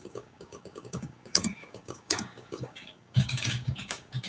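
Typing on a computer keyboard: irregular key clicks.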